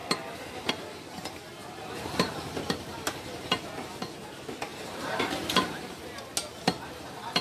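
Meat cleaver chopping beef on a wooden chopping block: a series of sharp, wet chops, about one to two a second, unevenly spaced.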